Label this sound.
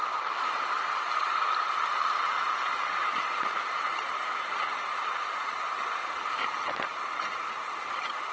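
surf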